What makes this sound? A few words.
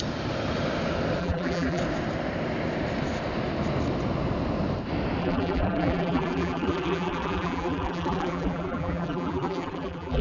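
wind and surf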